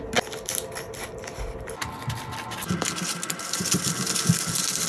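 Clear plastic bubble wrap crinkling and rustling as it is unwrapped by hand. A few sharp clicks come in the first second, and the crackle gets busier from about two seconds in.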